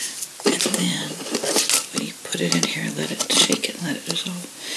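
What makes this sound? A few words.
woman's voice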